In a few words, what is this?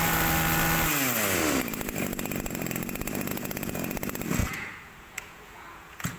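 brush cutter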